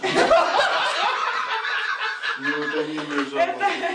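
Men laughing hard in loud, rapid bursts that start just after the beginning and ease off about two and a half seconds in, followed by a man's drawn-out voice.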